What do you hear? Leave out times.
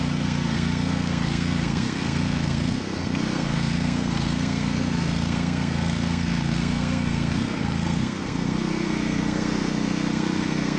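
Pressure washer's small engine running steadily.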